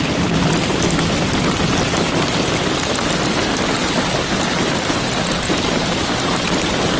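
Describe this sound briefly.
Thunderstorm: steady rain with a rolling rumble of thunder that slowly fades.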